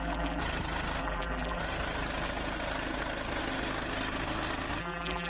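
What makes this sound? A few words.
diesel engine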